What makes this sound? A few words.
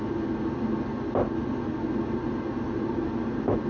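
knock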